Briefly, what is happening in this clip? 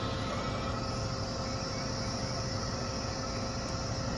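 Steady rumble of a fire engine's diesel engine running its pump, with a constant hum and a few faint short rising chirps above it.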